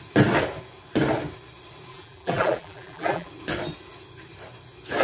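Hands rubbing and raking couscous grains in a wooden bowl: a series of soft, grainy swishes, roughly one a second. The grains are being worked apart so each falls separately before steaming.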